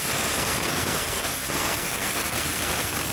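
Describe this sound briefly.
Harbor Freight Titanium 65 plasma cutter with a PlasmaDyn torch, run by an ArcDroid CNC, cutting steel plate.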